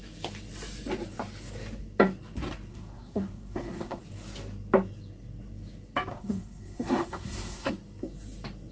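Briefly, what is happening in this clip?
Long thin wooden rolling pins working flatbread dough on round wooden boards: irregular wooden knocks and rubbing as the pins roll and tap against the boards, over a faint low steady hum.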